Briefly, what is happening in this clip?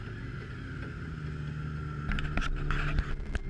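Handling noise from an action camera mounted on a motorcycle.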